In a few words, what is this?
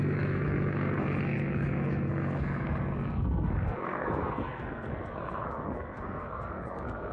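propeller aircraft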